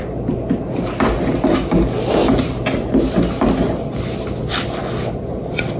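Cats playing at a cardboard box: a run of soft knocks and scratchy rustles from paws and bodies against the cardboard, busiest in the first half, with a couple of brief scrapes later.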